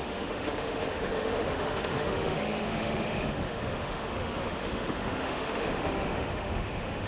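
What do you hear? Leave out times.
Motor scooter engine running steadily, a continuous low drone with a rushing noise over it.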